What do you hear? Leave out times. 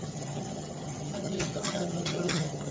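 Table-top wet grinder running with a steady motor hum, its stone rollers churning and scraping wet batter of soaked dal and rice in the steel drum.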